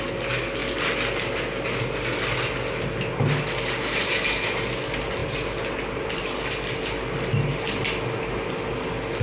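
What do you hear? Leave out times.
Plastic snack packets crinkling and food crunching as several people eat at a table, with a few sharp knocks of glasses and bottles set down on the tabletop.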